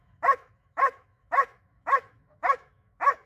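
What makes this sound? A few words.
dog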